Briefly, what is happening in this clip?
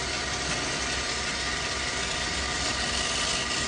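A machine motor running steadily: a low hum with a few steady higher tones above it.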